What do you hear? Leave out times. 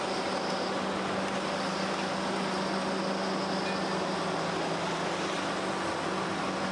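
Kobelco SK850 demolition excavators' diesel engines running steadily with hydraulics working, over the grinding noise of concrete demolition, with a thin high squeal that comes and goes.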